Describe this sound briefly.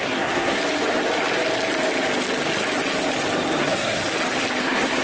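Shaft-type shredder running under load, its hooked cutter discs tearing through black plastic strapping and scrap. A steady hum sits under dense grinding and tearing noise.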